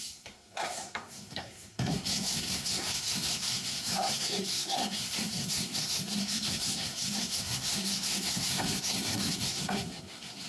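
A scrubbing brush rubbed rapidly back and forth over a plastic ride-on toy car, a steady run of scratchy strokes that starts about one and a half seconds in and stops near the end. A few light knocks come before it.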